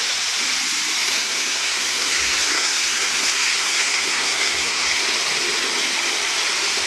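Steady rushing and splashing of water falling over a rock cascade water feature into a swimming pool.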